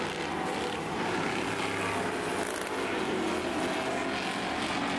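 Engines of several demo-race cars and pickup trucks running together around an oval track, a loud, steady mix of engine noise.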